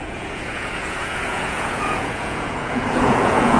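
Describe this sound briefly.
A Jeep Cherokee SUV driving past on the street.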